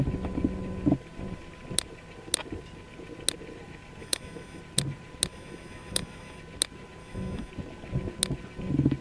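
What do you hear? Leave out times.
Computer mouse clicks and keyboard typing.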